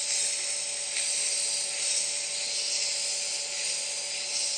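Wood lathe running with a steady motor whine and hum while 800-grit wet/dry sandpaper is held against the spinning acrylic pen blank, giving a steady wet sanding hiss.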